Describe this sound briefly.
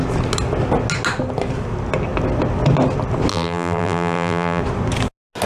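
Small metal parts clinking and rattling on a steel workbench, a quick irregular run of sharp clicks, as the nuts and bolts holding the halves of a split motorcycle rim together are taken out.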